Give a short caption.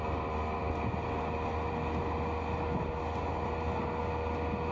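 A speedboat's outboard motor running steadily at cruising speed, a constant drone over the rush of water and wind.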